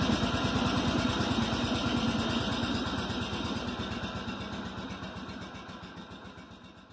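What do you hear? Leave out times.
Small engine running at a steady idle with an even, fast firing beat, having caught just before.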